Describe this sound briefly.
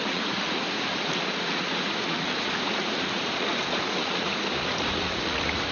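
Mountain stream rushing over rocks: a steady water noise.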